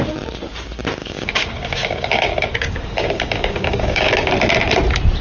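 Hand caulking gun laying a bead of sealant along a window frame: a run of clicks and rattles from the trigger and plunger rod, busiest in the middle of the clip.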